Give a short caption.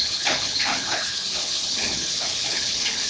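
Touchless car wash spraying foam onto a car: a steady hiss from the spray nozzles, with scattered mechanical clicks and knocks.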